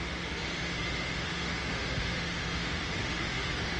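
Steady noise inside a car cabin: a low hum with an even hiss and no sudden events.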